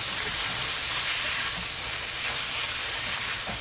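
Cauliflower, onions and sauce sizzling steadily in a wok as they are stirred, the sauce just thickened with a cornstarch mixture.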